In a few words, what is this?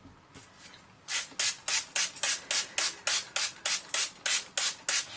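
spray bottle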